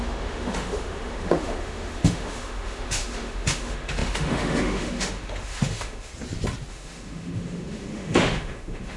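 Low steady rumble of a DR1B diesel train standing with its engine running, with scattered knocks and clunks of doors and footsteps as someone climbs aboard and goes through the vestibule into the carriage; the sharpest knock comes about two seconds in.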